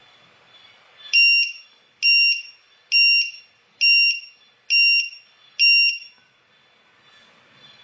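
Matek lost-model finder's piezo buzzers sounding six loud, shrill beeps, a little under a second apart. This is its low-voltage alarm, set off as the supply falls below the 10.2 V threshold (3.4 V per cell on three cells).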